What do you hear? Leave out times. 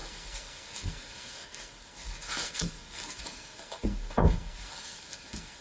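Wooden boards being handled and set down on a wooden plank floor: a few separate wooden knocks and thuds, about four of them louder, with rubbing and shuffling in between.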